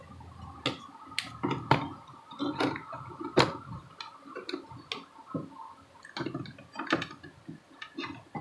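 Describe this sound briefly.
Irregular light clicks and taps of a replacement LCD panel being handled and set back into an HP 2000 laptop's display lid, with a few sharper knocks.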